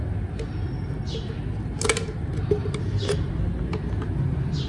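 Pink slime being poured and stretched from a jar into a tray, with sticky clicks, crackles and short squelches. The loudest cluster of clicks comes about two seconds in.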